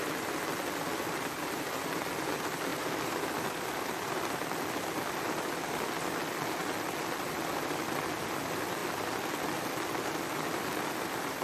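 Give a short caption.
Heavy rain pouring steadily onto wet paved ground and trees: an even, unbroken hiss.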